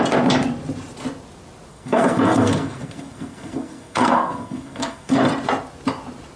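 A handful of separate knocks and clanks as metal exhaust pipes, aluminum angle pieces and hose clamps are handled and shifted on a workbench. One knock about halfway through leaves a short metallic ring.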